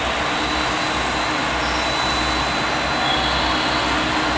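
Diesel engine of a KiHa 40-series railcar running as the railcar moves slowly: a steady drone over a low, throbbing rumble.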